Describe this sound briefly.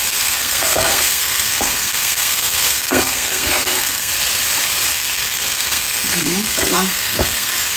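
Fried rice with vegetables sizzling steadily in a nonstick frying pan as two wooden spatulas toss and stir it, with scattered knocks and scrapes of wood against the pan.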